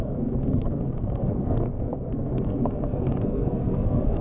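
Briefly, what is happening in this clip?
Mountain bike riding over a rough dirt singletrack: steady rumble of the tyres and frame, with scattered knocks and rattles from bumps, as heard through a camera mounted on the bike.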